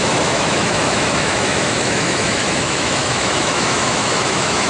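Waterfall pouring over rock ledges: a steady, even rush of water.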